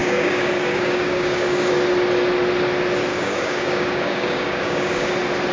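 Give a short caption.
Machinery in a plastic woven bag factory running steadily: an even mechanical noise with a constant hum through it.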